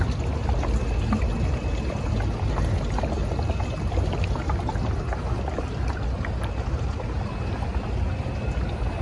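Water trickling and pouring steadily through an aquaponics system.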